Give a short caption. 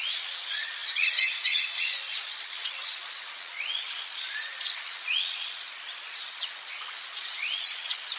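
Birds chirping over a steady, high-pitched insect drone, with no low sounds at all.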